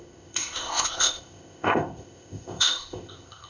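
Several short clinks and knocks of kitchen bowls, about five spread through, as a small bowl of beaten eggs is emptied into a mixing bowl and put down.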